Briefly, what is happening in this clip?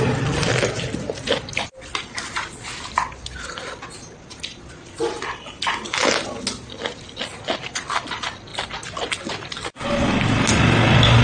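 Eating sounds: food being chewed and crunched, with scattered sharp clicks of hands and food against a steel thali plate.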